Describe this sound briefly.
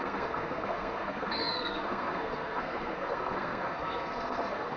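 Mountain stream flowing steadily.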